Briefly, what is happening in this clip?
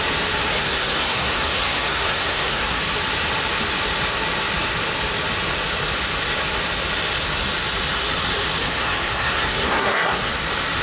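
A South African NGG16 Beyer Peacock Garratt steam locomotive standing and hissing steam.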